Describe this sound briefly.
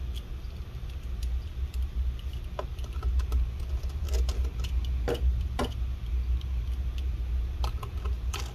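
Fingers handling small parts in an opened MacBook Air A2337: irregular faint clicks and taps over a low steady hum.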